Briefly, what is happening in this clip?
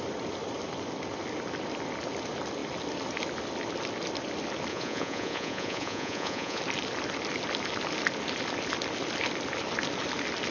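Dense, rain-like rushing noise with scattered crackles, part of an experimental sound art piece.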